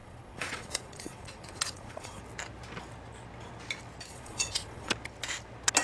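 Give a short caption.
A spoon clinking and scraping against a glass mixing bowl, and stuffed quahog shells clicking on a metal sheet pan, as stuffing is scooped into the shells.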